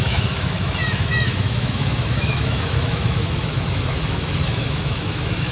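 Wind buffeting the microphone in a steady low rumble, with a few faint short high chirps about half a second in and again near the end.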